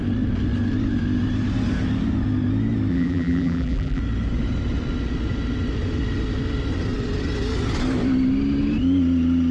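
Triumph Tiger 800XC's three-cylinder engine running under way on a dirt road, its note wavering with the throttle. There is a brief rush of noise about eight seconds in, and the engine note steps up and settles just after.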